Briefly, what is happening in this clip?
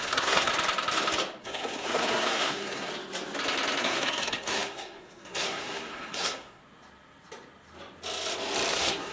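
Tesla P51 electromechanical telephone exchange switching: selectors and relays clattering and chattering in irregular bursts, with a couple of short lulls.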